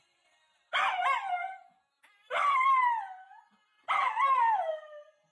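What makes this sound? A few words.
dog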